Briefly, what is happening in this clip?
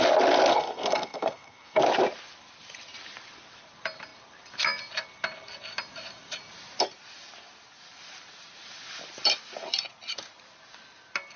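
Light metallic clicks and clinks from hands working the cast aluminium impeller onto the shaft of a small water pump.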